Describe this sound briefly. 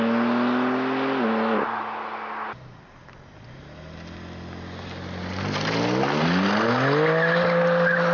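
BMW M2 G87's twin-turbo inline-six revving hard, its note climbing and dropping again and again as the car is driven sideways with tyre squeal. The sound comes in three loud runs with quieter stretches between them.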